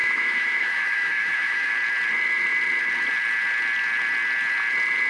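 Thermomix motor running at a steady speed with a high, even whine, its blades whisking oil into mayonnaise as it emulsifies.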